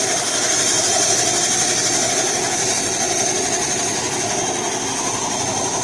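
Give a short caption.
Parked ATR turboprop airliner's turbine engine running, a steady high whine over a constant rumble.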